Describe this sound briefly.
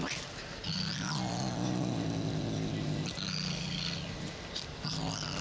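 Domestic cat growling a long, low, drawn-out growl at a hand trying to pet her, with several sharp hisses breaking in: the warning of an irritated cat about to attack.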